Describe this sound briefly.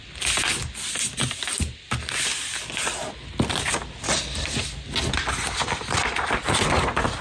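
Sheets of paper being folded and creased by hand: rustling and sliding, with scattered sharp taps.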